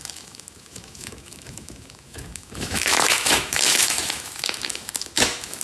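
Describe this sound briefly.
Glittery slime full of foam beads being kneaded and squeezed by hand.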